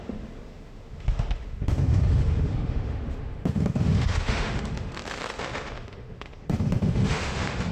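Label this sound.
fireworks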